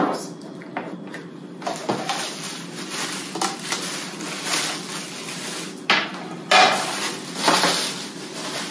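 Clear plastic bag crinkling as a plastic drip tray is pulled out of its wrapping. Two sharp hard knocks come about six and seven seconds in, as hard items are handled on the wooden table.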